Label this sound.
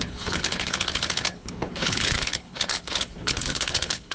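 impact wrench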